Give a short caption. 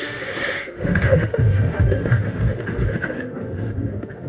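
Scuba diver breathing through a regulator underwater, picked up by the camera.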